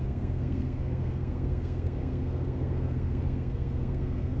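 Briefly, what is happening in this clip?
KiHa 47 diesel railcar running, heard from on board.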